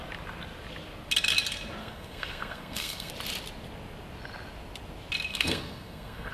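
A metal spoon scooping groundnuts from a plastic bag and tipping them into an aluminium foil dish on a balance, weighing out a sample for a moisture test. Three short bursts of rattling and clinking about two seconds apart, with a few faint ticks between them.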